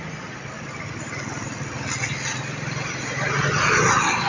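A small engine idling steadily, with a motorcycle passing close by that swells to the loudest point about four seconds in and then fades.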